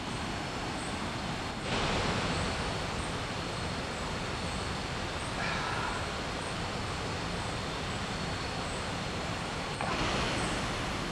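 Steady rushing of a river flowing past, with a thin steady high tone and a faint high chirp repeating a little faster than once a second above it.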